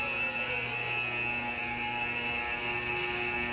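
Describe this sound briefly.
Aircraft elevator warning buzzer aboard the carrier USS Hornet (CV-12) sounding without a break, a steady harsh electric buzz, which signals that the elevator is moving.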